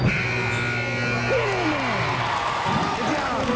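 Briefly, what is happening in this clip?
Gym crowd noise with sneakers squeaking on the hardwood court and a basketball bouncing.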